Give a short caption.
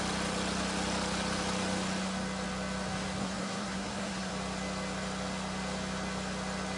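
Gas pressure washer engine running steadily under load.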